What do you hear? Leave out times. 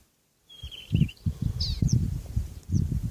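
Wind buffeting the phone's microphone in irregular low gusts.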